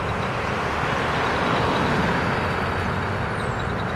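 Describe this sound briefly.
A city transit bus driving past.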